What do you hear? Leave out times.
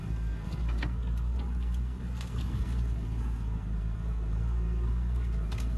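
Off-road SUV's engine running as it crawls along a rutted mud track, heard from inside the cab, with occasional clicks and knocks from the body and suspension.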